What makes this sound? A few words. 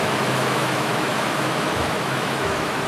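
ambient noise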